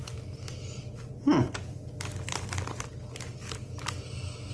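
Crisp snack bag crinkling as it is handled and held to the face, with a short falling grunt-like vocal sound about one and a half seconds in and a steady sniff into the bag near the end.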